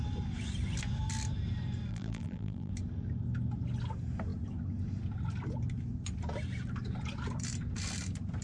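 Water lapping and splashing against a small boat's hull in small irregular slaps, over a steady low rumble.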